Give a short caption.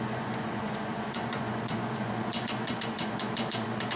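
Small push buttons on the front panel of an ipcas USB floppy emulator clicking as they are pressed to step through the virtual floppy numbers: a few scattered clicks.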